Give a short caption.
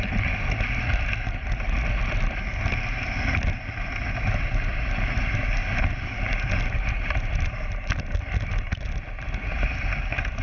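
Dog sled running fast over a packed snow trail: the runners hiss steadily over the snow while the sled frame rattles and knocks with constant small clicks, over a low wind rumble on the microphone.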